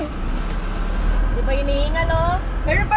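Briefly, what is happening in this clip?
A person's voice speaking in short bursts over a steady low rumble of wind and a moving vehicle.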